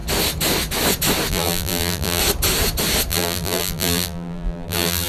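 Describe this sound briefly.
Compressed-air paint spray gun spraying paint in short hisses as the trigger is pulled again and again.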